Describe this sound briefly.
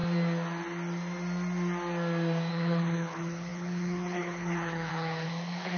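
Worx random orbital sander running on a wooden tabletop: a steady motor hum whose pitch wavers slightly as the sanding pad is pushed across the wood.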